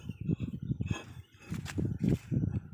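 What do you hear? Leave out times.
Close handling noise of a steel dodos blade gripped and turned in the hand near the microphone: a dense run of irregular low knocks and rubbing.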